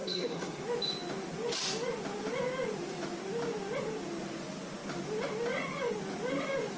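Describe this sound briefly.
A wavering, pitched, voice-like sound rises and falls almost without a break. Over it, a camera gives two short high focus beeps.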